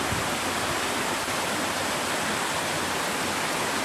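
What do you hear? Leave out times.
Mountain valley stream rushing steadily.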